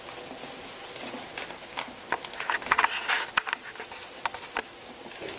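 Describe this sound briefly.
Guinea pigs munching leafy greens and carrot tops.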